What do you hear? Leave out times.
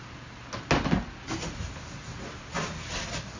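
Scattered knocks and rustles of items and a plastic basket being handled at a cardboard shipping box, as it is unpacked.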